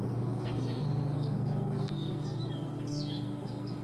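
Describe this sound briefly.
Wild birds chirping and trilling in many short, high notes, over a steady low hum.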